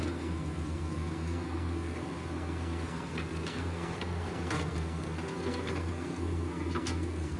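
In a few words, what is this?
excavator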